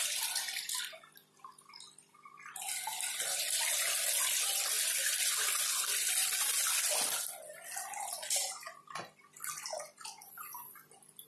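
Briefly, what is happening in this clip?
Water from a homemade motor-driven pond fountain spraying out in a wide sheet and splashing onto the pond surface with a steady hiss.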